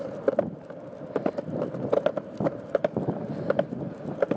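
Skateboard wheels rolling over a concrete sidewalk while a dog on a leash pulls the rider, a steady rumble with many irregular sharp clicks and knocks.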